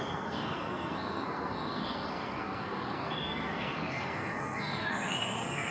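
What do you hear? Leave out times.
Evening forest ambience: many birds chirping and calling, short scattered calls overlapping throughout, over a steady rushing background.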